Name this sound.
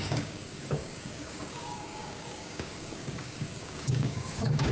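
steam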